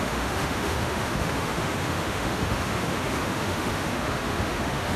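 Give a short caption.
Steady, unchanging rushing hiss at a constant level throughout.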